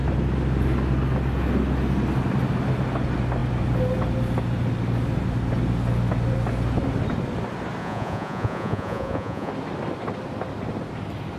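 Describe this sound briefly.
A freight train passing on the rails.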